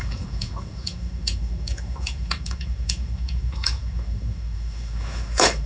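Chewing gummy prenatal vitamins, with irregular small mouth clicks, and one sharp click about five and a half seconds in.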